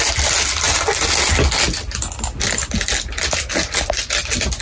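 Crinkly plastic wrapper of a small toy package crackling and tearing as it is pulled open by hand, loudest at the start and then going on in smaller rustles.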